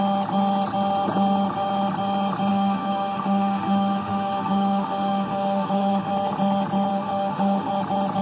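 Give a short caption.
Haribo 3030 3D printer printing, fitted with Drylin bearings, a Noctua fan and TPU stepper-motor dampeners: its stepper motors hum in steady tones over the fans.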